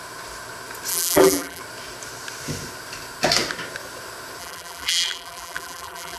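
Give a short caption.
Kitchen utensils and a jar being picked up and set down on a wooden worktop: about five separate knocks and clatters.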